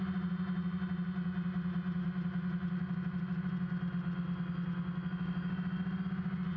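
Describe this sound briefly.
DJI Phantom quadcopter's motors and propellers buzzing in a steady, even hum, heard from the camera mounted on the drone in flight.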